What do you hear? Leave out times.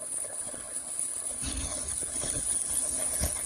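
Food sizzling on a hot flat iron griddle: a steady hiss.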